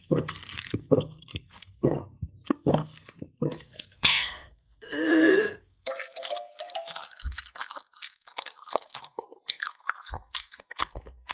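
Close-up sipping and slurping of canned grape soda through a straw, with two louder, longer sounds a little past three and a half and four and a half seconds in. From about five and a half seconds in comes close, sticky chewing of a grilled marshmallow dipped in fondue.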